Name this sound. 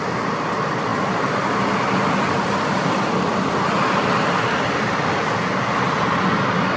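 street traffic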